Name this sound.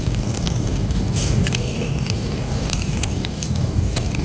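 spray foam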